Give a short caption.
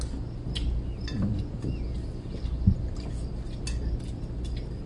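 Scattered clicks and clinks of mussel shells and cutlery against plates as people eat, over a steady high-pitched insect trill and a low steady hum.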